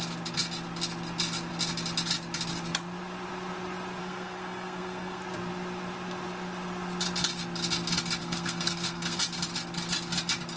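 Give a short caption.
Microwave oven running with a steady electrical hum while a 6JS6 vacuum tube inside it arcs with a dense, rapid crackling.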